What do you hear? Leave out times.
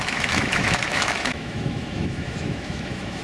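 Spectators' voices chattering in the stands of a tennis stadium, with faint sharp ticks of the ball being struck on court.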